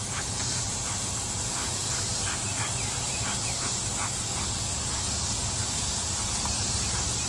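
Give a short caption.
A dog swimming to the bank of a pond and climbing out through tall grass.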